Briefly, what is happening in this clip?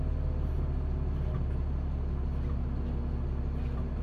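Steady engine drone of a truck-mounted roofing conveyor belt running while shingle bundles are carried up to the roof, with a few faint knocks.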